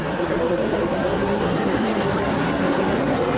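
Steady background hum of several faint held low tones over an even noise. A brief low rumble at the start cuts off abruptly a fraction of half a second in.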